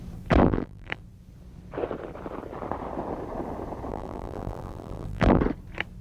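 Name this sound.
gunshot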